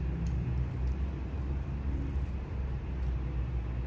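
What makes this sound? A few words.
rumble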